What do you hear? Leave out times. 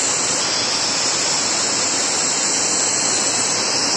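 Steady, loud rushing hiss of outdoor ambience in a bamboo forest.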